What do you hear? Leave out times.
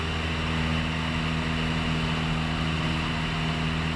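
Light aircraft's piston engine and propeller droning steadily in cruise, with wind rushing over an outside-mounted camera.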